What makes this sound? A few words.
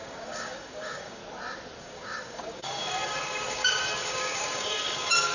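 crow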